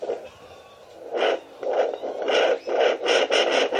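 A fetal heartbeat through a handheld fetal Doppler's speaker: fast, even pulses of whooshing noise, several a second, starting about a second in once the probe is on the belly.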